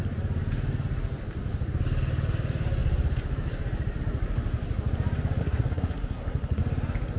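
Motorcycle engine running close by, a steady low throb that swells briefly about two and a half seconds in.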